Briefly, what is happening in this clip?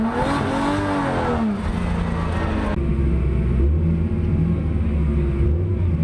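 Drift car heard from inside the cabin, its engine revving up and down again and again through a drift run over the hiss of sliding tyres.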